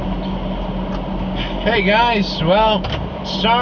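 A car's steady low hum heard from inside the cabin, with a man's voice starting about halfway through, its words unclear.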